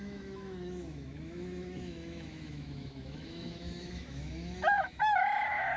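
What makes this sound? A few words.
rooster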